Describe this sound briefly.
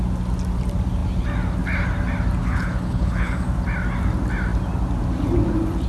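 A bird calling repeatedly.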